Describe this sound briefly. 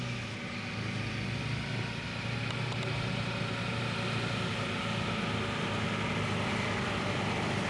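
Diesel engines of a forage harvester and a silage dump truck working side by side while chopping corn.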